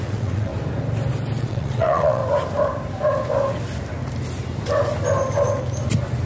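An animal calling in two short runs of repeated, pitched calls, the first a little over a second and a half long and the second about a second, over a steady low rumble. A single sharp click comes near the end.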